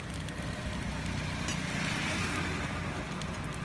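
Round rice cakes frying in oil in a wide steel pan, a light sizzle with a few sharp clicks of a metal spatula, over the steady low hum of an idling engine.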